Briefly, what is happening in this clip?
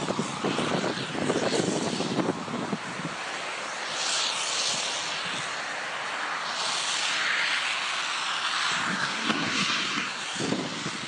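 Wind rushing and buffeting over the microphone while skiing downhill, with skis scraping and hissing over snow in irregular strokes.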